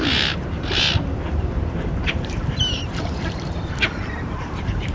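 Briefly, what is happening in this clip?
Gulls and mallard ducks calling on a river: scattered high, harsh calls.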